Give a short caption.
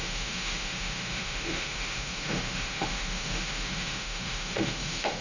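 Anchovy, tofu and green chilli sambal sizzling in a frying pan while a wooden spatula stirs it, with a few short scrapes and knocks of the spatula against the pan at irregular intervals.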